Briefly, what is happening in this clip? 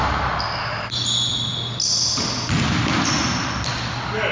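Pickup basketball on a hardwood gym floor: the ball bouncing and thudding off the floor, with sneakers squeaking sharply as players cut. Players' voices and a steady low hum fill the echoing gym.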